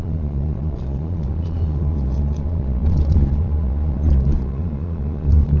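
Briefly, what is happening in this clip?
Car driving along city streets: a steady low rumble of engine and tyre noise, swelling a few times, with scattered faint clicks and knocks.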